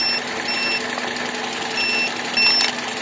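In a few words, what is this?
jump starter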